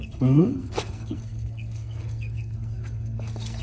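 Baby chicks peeping in a brooder, a steady run of short, high, falling cheeps. About half a second in, a brief low rising voice-like sound rises above them.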